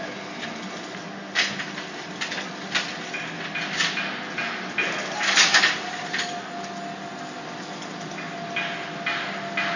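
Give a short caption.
Sharp knocks and clanks as a steel cylinder liner, shrunk in liquid nitrogen, is handled on its chain hoist and lined up with the locomotive's cylinder block.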